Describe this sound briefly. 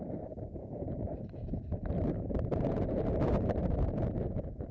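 Strong wind on the microphone during a thunderstorm.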